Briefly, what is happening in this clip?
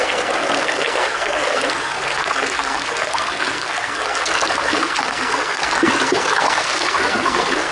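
Shallow stream running over rocks, a steady babbling flow, with a few brief louder splashes.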